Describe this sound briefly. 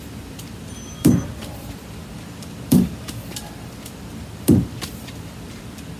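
A lacrosse ball being tossed and caught in the head of a lacrosse stick over and over.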